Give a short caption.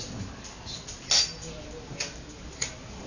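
A series of short, sharp clicks, about six of them at irregular spacing.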